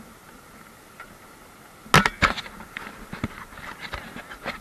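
A sharp, loud knock about halfway through, then a run of smaller clicks and taps: river water splashing onto an action camera's waterproof housing, with the rushing river only faint through the case.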